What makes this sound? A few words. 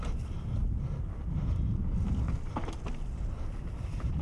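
mountain bike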